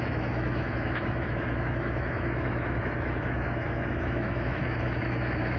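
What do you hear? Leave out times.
Freight train rolling through the crossing while pushing a wrecked semi-trailer along, a steady loud rumble with a low drone underneath.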